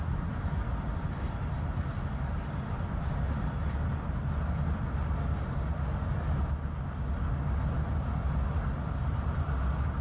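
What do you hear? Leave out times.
A string of open-top hopper cars rolling slowly past, a steady low rumble of steel wheels on rail with faint steady squealing tones above it.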